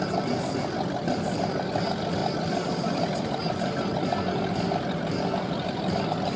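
Formula offshore powerboat's inboard engines idling as the boat moves slowly at low speed, a steady exhaust rumble from the transom outlets with no rise in revs.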